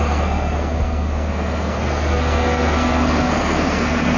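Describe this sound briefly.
Tata Hitachi EX210LC Super crawler excavator's diesel engine running steadily.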